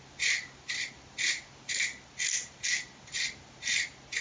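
A carrot being twisted by hand through a spiral vegetable slicer, the blade shaving it into thin noodle strands. It comes as short cutting strokes, about two a second.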